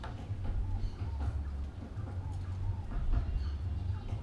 Taganga, casa de Carburo 10am
pájaros y pikos en un lunes muy tranquilo, desde la puerta del hogar
Magdalena, Colombia